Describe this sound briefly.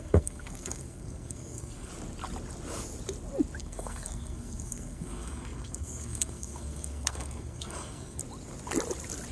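Kayak paddling: water trickling and dripping off the paddle, with small knocks and clicks of the paddle.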